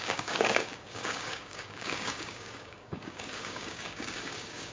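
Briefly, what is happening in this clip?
Plastic courier pouch being torn open and crumpled by hand.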